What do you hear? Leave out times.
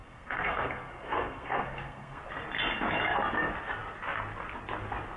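Irregular crunching footsteps, scrapes and knocks on debris.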